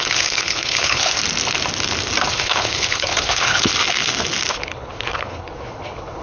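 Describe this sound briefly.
A few knife chops through cucumber onto a wooden cutting board.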